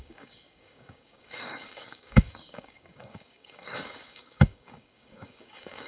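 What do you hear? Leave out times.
A hoe chopping into soil.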